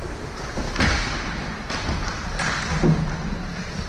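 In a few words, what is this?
sports game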